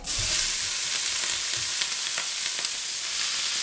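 Wet mixed greens (kale, chard and leeks) dropping into a smoking-hot pan of olive oil, setting off a loud sizzle that starts suddenly just after the start and keeps going steadily, with small crackles. The water left on the washed greens is what is spitting in the hot oil.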